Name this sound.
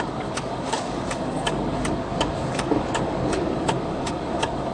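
turn signal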